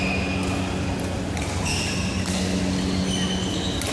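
Badminton rally: court shoes squeaking briefly on the court mat several times, with a few sharp racket-on-shuttlecock hits, over a steady low hum.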